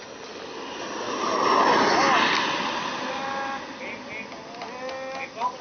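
Radio-controlled model airplane landing: a thin high motor whine falling slowly in pitch, with a swell of rushing noise as the plane comes down and runs along the runway, loudest about one and a half to two and a half seconds in.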